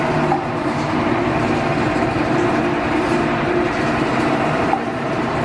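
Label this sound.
metal planer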